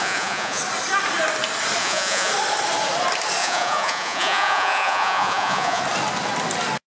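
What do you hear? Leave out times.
Ice hockey game sound in an echoing rink: sharp clacks of sticks and puck on the ice and boards, under shouting voices from players and spectators.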